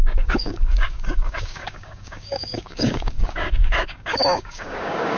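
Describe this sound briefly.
Dog panting and snuffling in a run of short, quick, uneven breaths.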